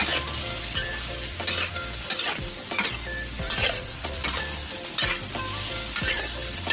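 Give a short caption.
Squid and shrimp stir-frying in a steel wok: a steady sizzle.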